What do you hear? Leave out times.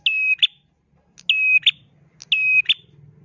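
A caged prenjak calling over and over in vigorous 'gacor' form.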